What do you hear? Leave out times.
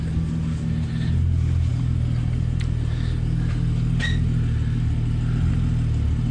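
An engine idling steadily: a low, even rumble.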